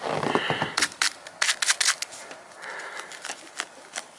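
Dry, bitterly cold snow crunching: a quick run of sharp crunches and clicks about a second in, then a few scattered fainter ones.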